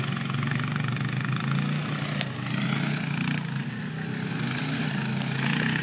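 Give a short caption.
Honda Foreman ATVs' single-cylinder four-stroke engines running under load as they churn in circles through deep sand, the engine note swelling and easing a little.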